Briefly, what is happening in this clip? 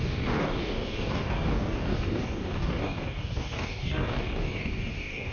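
Zip-line trolley pulleys running fast along the steel cable, a steady whir under loud wind buffeting the microphone.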